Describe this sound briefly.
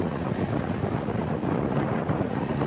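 Wind buffeting the microphone at the open door of a moving Indian Railways passenger coach, over the train's steady running noise on the track.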